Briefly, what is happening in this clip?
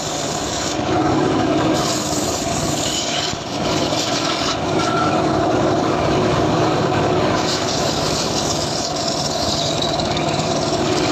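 Homemade bench circular saw ripping trembesi (rain tree) wood into planks, the large blade cutting steadily. The cut grows louder in several stretches as boards are fed through.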